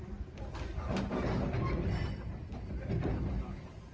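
Narrow-gauge train running over jointed track and points, heard from inside the carriage: a low rumble with irregular clanks and knocks from the wheels and couplings.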